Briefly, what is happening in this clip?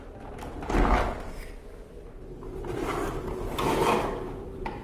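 Cardboard box handled on a wooden floor.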